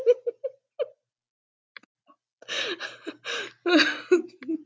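A woman's quiet, uncontrollable laughter in short breathy pulses: one run trails off within the first second, and after a pause a second run of gasping laughs starts about two and a half seconds in.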